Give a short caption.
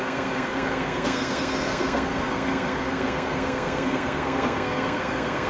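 Peddinghaus TDK 1000/3G three-spindle beam drill line running: a steady mechanical hum and whine with constant tones.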